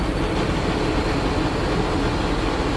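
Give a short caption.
Steady in-flight cabin noise of an Airbus A380: a constant low rumble and rush of air and engines, heard inside the aircraft lavatory.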